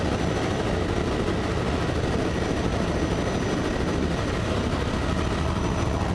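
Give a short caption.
Helicopter in cruise flight heard from inside the cabin: a steady, loud rotor beat and engine noise with a thin high whine on top.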